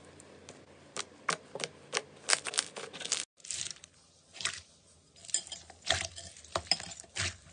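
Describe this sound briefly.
Hands squeezing a sponge soaked in green liquid slime, in several loud wet bursts.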